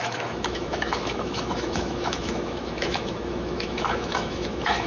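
Golden retriever nosing and licking at a cracker on a plate: faint, irregular little clicks and taps of its mouth and the cracker against the plate, with a couple of louder clicks near the end.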